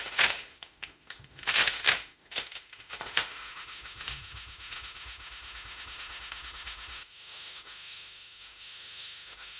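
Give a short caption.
Hands rubbing a glued paper sheet flat on a hardboard panel.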